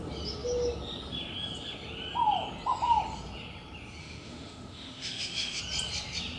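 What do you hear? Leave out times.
Ruddy ground dove and scaled dove calling together. One dove repeats a steady run of short low coos, in stretches.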